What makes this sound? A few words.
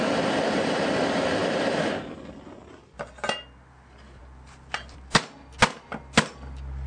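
gas torch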